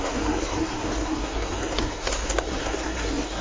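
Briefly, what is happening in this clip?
Scattered soft clicks and rustles.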